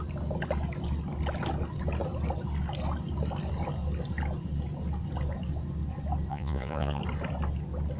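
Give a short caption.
A steady low motor hum that throbs evenly, with water splashing and trickling and scattered light knocks and clatter. Faint voices come through now and then.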